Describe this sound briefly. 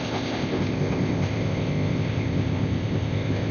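Mobile rubble crusher running: its engine and crushing and conveyor machinery make a loud, steady low hum with a constant rattle.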